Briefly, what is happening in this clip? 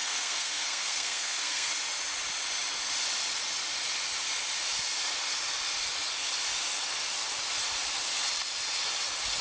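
Oxy-fuel cutting torch cutting through thick steel plate, a loud, steady hiss of the flame and cutting-oxygen jet.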